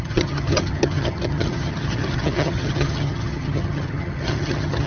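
Fish sliding and dropping out of a plastic bottle into a plastic bucket of fish: a run of irregular wet slaps and taps over a steady low rumble.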